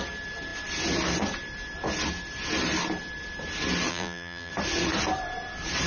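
Rubber floor squeegee dragged back and forth over a soaked, soapy rug, each stroke a wet swish and rub, roughly once a second, over a faint steady high whine.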